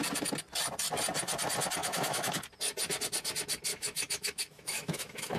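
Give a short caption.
Ratchet with an 8 mm socket clicking rapidly as it spins out the bolts on a Mercedes-Benz SL500's engine splash guard.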